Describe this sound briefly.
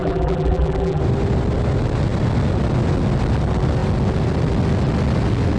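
2023 Porsche 911 GT3 RS's 4.0-litre naturally aspirated flat-six at full throttle, its pitch climbing through the gears with a sharp drop at each upshift of the seven-speed dual-clutch gearbox.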